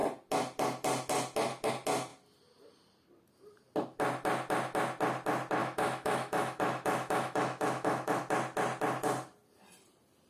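A ratchet tapping a bent sheet-metal thread catcher from an embroidery machine to flatten it: a quick run of about nine taps, a pause of about two seconds, then a longer run of about twenty-five taps at roughly four to five a second.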